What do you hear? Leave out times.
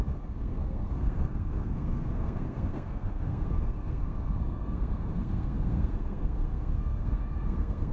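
Steady wind rush and engine and road noise from a motorcycle cruising at a constant speed, heard from the rider's position.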